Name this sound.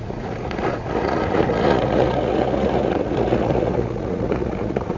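cardboard box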